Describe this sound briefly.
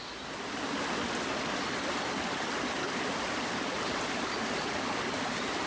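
Woodland morning ambience: birds chirping over a faint steady background.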